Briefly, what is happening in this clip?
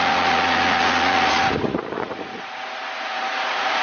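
Mondial Maxi Power V-45-4P-NP 40 cm four-blade fan running on a test: rushing air over a steady motor hum, which the owner finds a little noisy.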